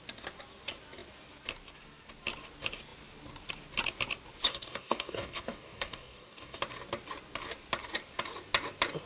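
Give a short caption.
Sandpaper rubbed by hand against the exhaust-port flange of a 66cc bicycle engine's cylinder in short, irregular scraping strokes.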